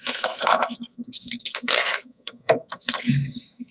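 A wooden ruler and pen being handled on paper on a desk: an irregular run of taps, clicks and short scrapes as the ruler is laid down and shifted into place. A faint steady hum runs underneath.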